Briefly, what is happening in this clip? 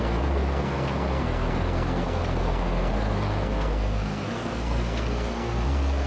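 Waterfall cascading over rocks: a steady, even rush of water.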